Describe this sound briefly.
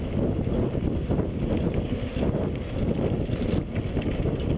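Wind rumbling on the microphone with the constant rattle and knocking of a mountain bike riding fast down a rough dirt singletrack.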